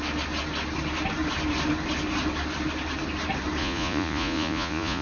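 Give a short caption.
Large toolchanger 3D printer printing at high speed: stepper motors whir and buzz in a fast, jittery flicker as the print head darts back and forth, over a steady hum.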